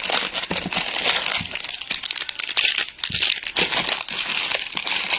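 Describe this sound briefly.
Clear plastic packaging film crinkling and rustling in irregular bursts as hands unwrap packed parts.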